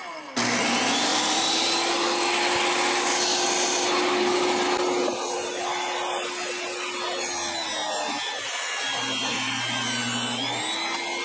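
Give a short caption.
Portable table saw ripping a 2x12 board into 3-inch strips.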